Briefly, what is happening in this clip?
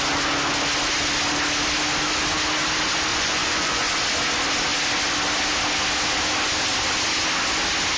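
Onboard sound of a Locost racing car at speed: its engine running hard under a loud rushing wind noise on the camera microphone.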